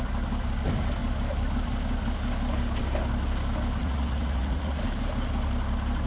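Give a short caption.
Diesel Heil Durapack automated side-loader garbage truck running steadily while its arm lifts and dumps a curbside cart.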